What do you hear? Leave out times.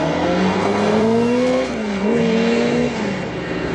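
Matra single-seater racing car engines idling and being blipped, the pitch sweeping up and down again and again.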